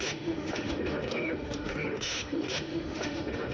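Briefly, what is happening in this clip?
Automatic wire crimping and tinning machine running through its cycle.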